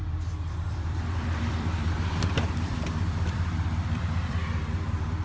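A 2007 Chevy 2500HD pickup's V8 engine idling steadily, heard from inside the cab, with one sharp click about two and a half seconds in.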